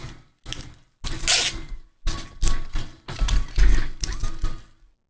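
Handling noise of trading cards and foil pack wrappers on a tabletop: irregular rustling, scraping and light knocks, stopping about five seconds in.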